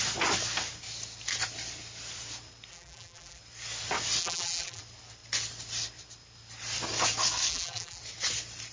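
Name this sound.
book pages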